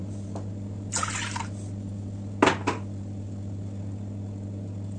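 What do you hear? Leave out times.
Kitchen sounds over a steady low hum.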